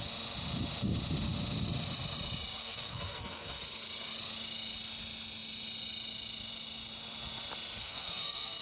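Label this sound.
model helicopter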